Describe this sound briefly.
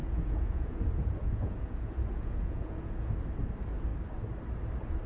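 Car driving along a road: a steady low rumble of tyres and engine with a faint steady hum above it.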